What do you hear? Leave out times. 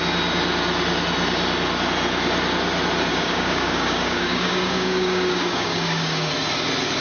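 Wood-Mizer LT35HD portable band sawmill running loud and steady as it saws a black walnut log.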